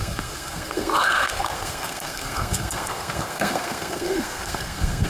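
Shallow river water splashing and sloshing as hands dig for freshwater mussels, with two sharp clicks of mussel shells knocking together, one about one and a half seconds in and one near the middle. Low rumbling water movement rises near the end.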